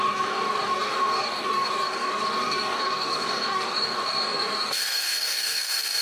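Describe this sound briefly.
Metal lathe turning a cast iron flat belt pulley while a boring bar cuts the hub bore, a steady cut with a thin high ringing tone over the machine noise.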